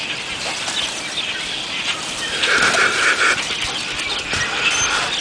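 German wirehaired pointer giving a short excited whine about two and a half seconds in while nosing into the branches of a spruce tree after a bird.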